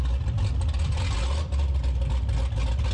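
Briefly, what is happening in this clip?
Loud, cammed and supercharged 427 LSX V8 running, with strong low rumble and an uneven pulse.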